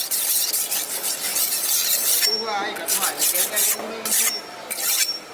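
A long fish-cutting knife being sharpened on a whetstone: the steel blade scrapes across the stone in quick back-and-forth strokes, then in slower, separate strokes from about halfway through.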